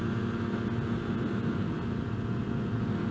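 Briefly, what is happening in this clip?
Kolb Firefly ultralight's engine running steadily in cruise flight, a constant drone heard from the open cockpit.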